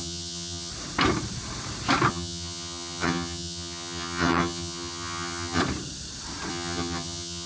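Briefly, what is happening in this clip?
Aluminium crosscut fence and clamps on a sliding table saw's carriage being handled and set.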